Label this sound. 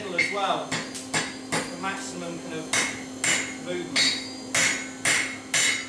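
hammer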